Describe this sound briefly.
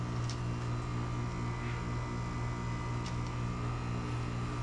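Outdoor central air-conditioning condenser unit running: a steady low hum from the compressor and fan.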